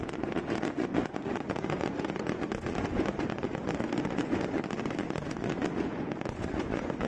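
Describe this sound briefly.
Daytime fireworks display: a dense, continuous barrage of crackling bangs.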